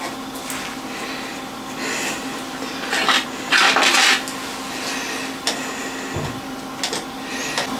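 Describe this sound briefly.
Steel parts of a lathe's compound slide handle and end nut clinking as they are fitted by hand.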